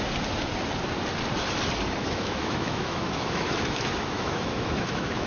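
Steady rushing noise of fast-flowing river water, mixed with wind buffeting the microphone.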